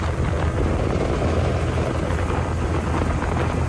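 Tour boat's engine running with a steady low drone, under a haze of wind and water noise.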